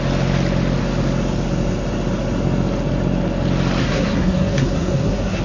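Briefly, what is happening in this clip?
A sailboat's inboard diesel engine running at a steady cruising speed under way, with the occasional wash of water along the hull.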